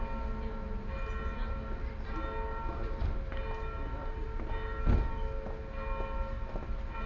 Brussels, Bells Rue Vanderkindere
Les cloches Rue Vanderkindere/
By JM Charcot.
Uccle, Belgium